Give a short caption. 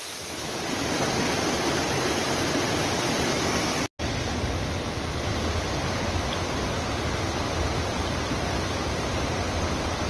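Steady rushing of a waterfall and its stream, broken by several abrupt cuts.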